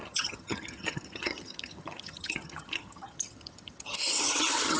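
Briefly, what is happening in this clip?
Close-miked eating of spicy jjamppong noodles.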